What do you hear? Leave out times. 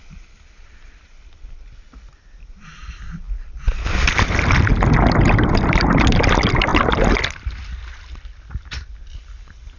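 Lake water sloshing and splashing around a camera at the water's surface.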